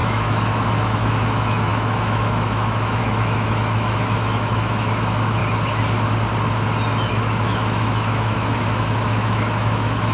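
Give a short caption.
Steady background hum of distant traffic.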